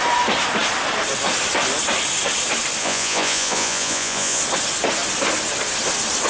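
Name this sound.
steam train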